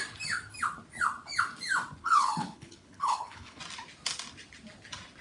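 Puppy whining: a quick run of about eight short, high whines, each falling in pitch, in the first three seconds or so, eager for a kibble-filled Kong treat. A few light clicks follow near the end.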